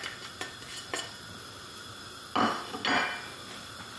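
Spatula clicking and scraping against a plate and a non-stick frying pan as ground spices are knocked into the pan, a few light taps followed by two louder clinks with a short ring, about half a second apart.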